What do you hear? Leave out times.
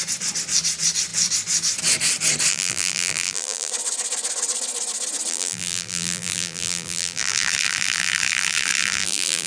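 Sandpaper rubbed by hand in quick back-and-forth strokes over a rusty steel knife blade, scouring off rust.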